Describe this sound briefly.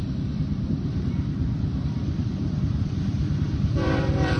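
BNSF GE Dash 9 diesel locomotive approaching, its engine rumble growing steadily louder, sounding its horn.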